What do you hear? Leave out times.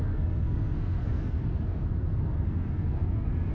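Steady low rumble of a car driving along a city street, engine and road noise with no distinct events.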